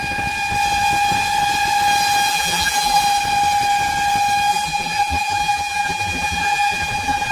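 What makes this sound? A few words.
steam whistle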